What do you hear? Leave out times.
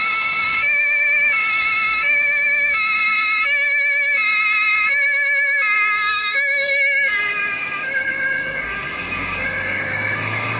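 German two-tone emergency-vehicle sirens (Martinshorn) on vehicles driving past one after another.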